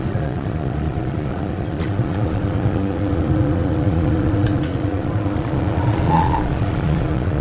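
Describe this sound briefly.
Vertical milling machine running with a steady hum of several held tones.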